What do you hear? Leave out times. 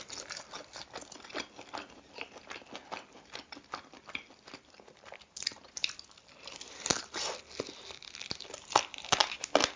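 A person biting into and chewing sauce-glazed fried chicken wings: an irregular run of sharp bites and chewing clicks, with louder bites now and then.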